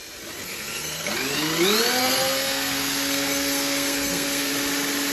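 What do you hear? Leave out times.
A corded electric drill spinning a single car supercharger.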